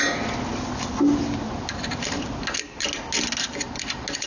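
Metal-on-metal clinks and ticks from a drill press pushing a socket down on an LS1 valve spring retainer to compress the spring. Two ringing clinks come first, about a second apart, then a quick run of small ticks in the second half.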